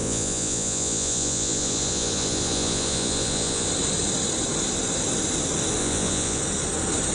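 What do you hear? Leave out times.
xTool MetalFab handheld laser welder running one continuous pass along a seam in 1/8-inch aluminum plate.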